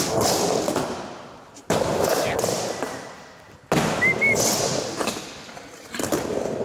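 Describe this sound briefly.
Skateboard riding on wooden ramps.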